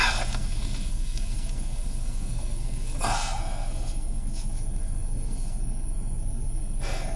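Steady, loud low rumble in the aftermath of an explosion, with a thin high ringing tone above it. Three short, breathy exhales from a dazed man come at intervals of about three seconds.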